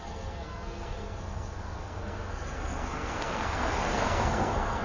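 An SUV driving past on the road, its tyre and engine noise swelling to a peak about four seconds in and then starting to fade.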